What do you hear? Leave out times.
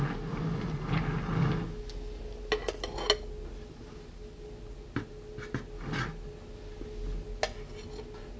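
Metal spatula smoothing whipped cream around the sides of a cake on a turntable.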